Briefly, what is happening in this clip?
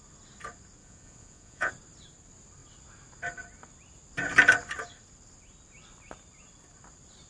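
Zebra doves cooing.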